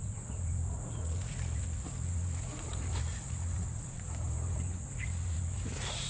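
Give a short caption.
Steady high-pitched drone of insects calling.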